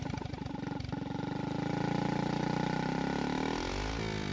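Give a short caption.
Flathead Briggs & Stratton single-cylinder minibike engine running on methanol through an open exhaust pipe, the rear wheel spinning free on a stand.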